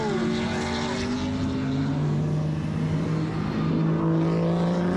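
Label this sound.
race car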